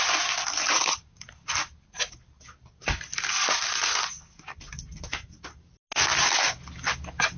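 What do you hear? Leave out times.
Coconut husk tearing and cracking as the metal jaws of a lever-type coconut husker are driven in and prised apart, splitting the fibrous husk from the nut. Three long tearing bursts.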